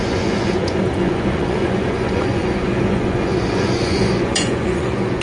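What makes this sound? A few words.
spoon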